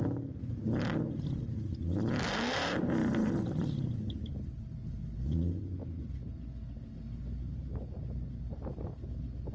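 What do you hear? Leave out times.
Exhaust of a Whipple-supercharged Ford Coyote 5.0 V8 idling with the car standing still, blipped up and down in a series of free revs.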